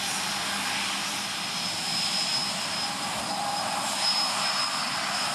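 Boeing 737-800's CFM56 jet engines running at taxi power as the airliner rolls slowly past close by: a steady jet rush with a high whine over it, growing a little louder as the engine passes. The sound cuts off abruptly near the end.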